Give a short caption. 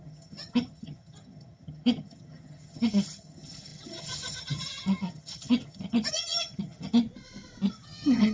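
A doe goat talking to her newborn twin kids in a run of short, low grunts, with a few longer, higher-pitched bleats.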